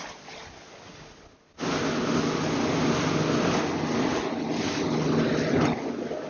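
Rush of wind and water past a boat's hull. Just under two seconds in it jumps sharply to a much louder, steady drone of Yamaha 300 outboard motors running at speed, over churning wake spray and wind on the microphone, easing somewhat near the end.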